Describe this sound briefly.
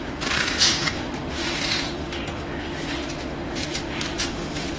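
Small knife cutting wedges from a ripe peach held in the hand.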